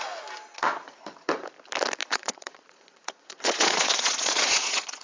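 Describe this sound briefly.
A hair dryer runs with a steady whine.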